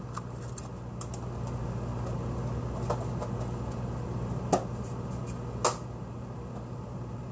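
Steady low kitchen hum with a faint hiss, broken by a few sharp knocks and clicks of containers and utensils being handled, the loudest about four and a half and five and a half seconds in.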